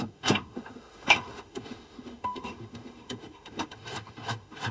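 Irregular light clicks and taps of a bolt and fingers against a metal console safe as the bolt is worked into its hole and started by hand.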